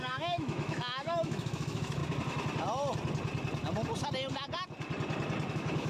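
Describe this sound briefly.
Outrigger fishing boat's engine running steadily under way, a rapid even pulsing, with people's voices over it.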